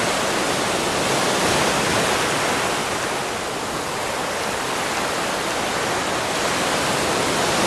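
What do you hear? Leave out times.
Small ocean waves breaking and washing up a sandy beach.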